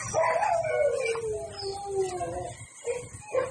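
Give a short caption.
Husky howling, yelping and whining again and again while being mated.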